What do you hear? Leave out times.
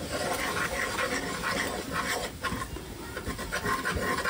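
Butter-and-flour roux being stirred in a nonstick saucepan: a faint, irregular scraping and rubbing of the utensil against the pan base.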